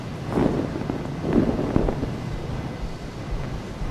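Hushed church room tone with a few soft, muffled knocks and rustles of movement, about half a second in and again between one and two seconds in, ending in a small sharp click.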